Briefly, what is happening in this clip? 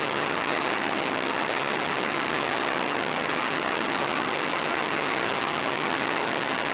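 Creek water pouring down a rocky cascade over stone ledges: a steady, unbroken rush of falling water.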